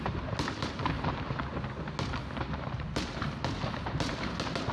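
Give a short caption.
Fireworks going off: a rapid, unbroken run of bangs and pops in quick succession.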